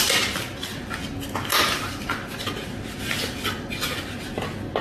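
A small cardboard box being handled and opened by hand, with paper inside: a few sharp clicks and scrapes of cardboard, the loudest about one and a half seconds in, then fainter rustles.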